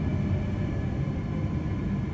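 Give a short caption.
Steady low rumble of a Boeing 777-300's cabin as the airliner taxis, its jet engines at low thrust, with faint steady whining tones on top.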